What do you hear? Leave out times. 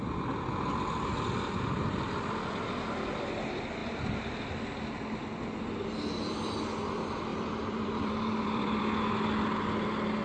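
PESA SA134 diesel railcar running slowly past close by.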